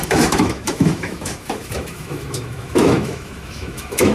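Metal clatter and knocks of an aluminium livestock trailer as cattle walk down its ramp and hooves strike the floor, with two louder bangs about three and four seconds in.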